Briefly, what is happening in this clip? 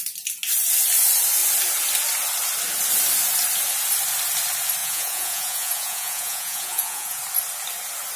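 Ground ginger, garlic and black pepper paste frying in hot oil.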